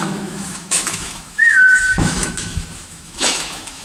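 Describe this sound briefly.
Muffled, indistinct talk with scattered scuffs and knocks.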